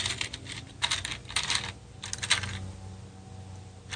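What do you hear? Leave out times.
Handling of an electrical cable: irregular rustling, scraping and light clicks as the cable is pulled and moved about among the pipes and fittings.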